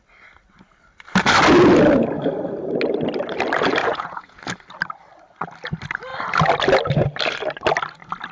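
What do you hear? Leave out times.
Water gurgling and splashing around a camera in a waterproof case as it moves through pool water, heard muffled through the housing.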